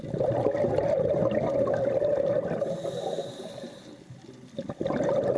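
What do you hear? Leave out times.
Scuba regulator breathing underwater.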